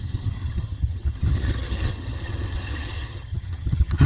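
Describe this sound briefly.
Wind buffeting the microphone and snowboard edges hissing and scraping over packed snow while riding downhill, with sudden thumps.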